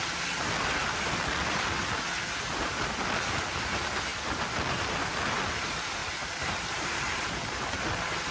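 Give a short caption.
Engines of a small twin-engine turboprop airplane running with a steady, loud rushing noise before takeoff.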